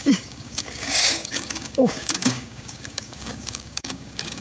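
Rubber band being stretched and wrapped around wooden stakes, giving a few light clicks and snaps, with a few short falling voice sounds in between.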